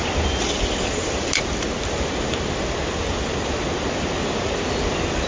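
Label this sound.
outdoor ambience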